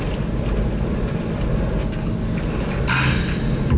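Low steady room noise, then near the end a short rustle and a brief, loud low thump as a studio microphone on its boom arm is grabbed and moved.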